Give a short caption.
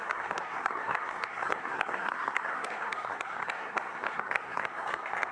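Audience applauding.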